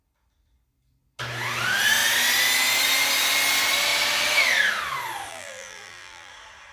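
Electric miter saw motor starting up with a quickly rising whine about a second in, running steadily for about three seconds, then winding down in pitch and fading as the blade coasts to a stop.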